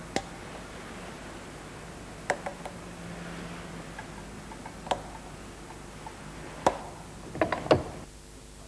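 BMW M42 timing chain tensioner piston being pushed in against a vise jaw, its retaining ring clicking into its grooves: single sharp clicks a couple of seconds apart, then a quick run of clicks near the end. The clicks mark the piston being set into its assembly position, which is reached when the ring has clicked in four times.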